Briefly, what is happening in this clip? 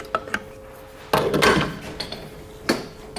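Clunks and ceramic clatter of espresso-machine handling: a portafilter being locked into the group head of a La Marzocco commercial espresso machine and a coffee cup being taken off the top of the machine and set on the drip tray.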